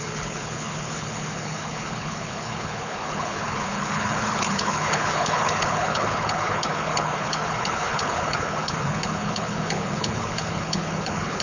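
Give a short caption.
Car cabin noise at highway speed: steady tyre and engine sound.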